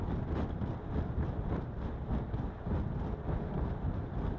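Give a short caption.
Wind buffeting the microphone of a camera on a moving road bike: a steady, loud rumble.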